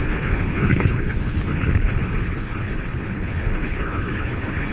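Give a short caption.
Wind rushing over the camera microphone of a paraglider during takeoff and flight.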